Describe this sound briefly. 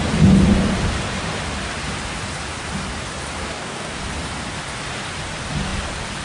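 Heavy rain falling steadily, with thunder rolling over it.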